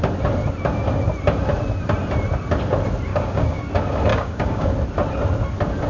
Howling escalators, Hradčanská
Howling escalators in Hradčanská metro station.
25 June 2011